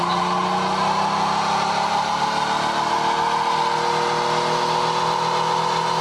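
Pontiac Firebird doing a burnout: the engine is held at high, steady revs, creeping slightly higher, while the rear tyres spin in place on the asphalt.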